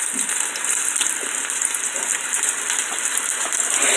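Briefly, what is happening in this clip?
A floured fish fillet frying in hot oil in a pan.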